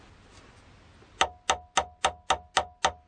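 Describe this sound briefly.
Steel hammer striking the screw head in a brass pommel cap on a wooden knife handle, peening it over.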